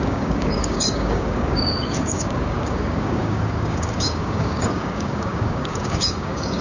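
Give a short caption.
Small songbirds calling.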